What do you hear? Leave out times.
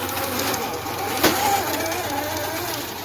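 Electric motor and gear whine of a 1/10-scale Axial SCX10 III Jeep Gladiator RC crawler, rising and falling in pitch with the throttle as it crawls over snowy rocks.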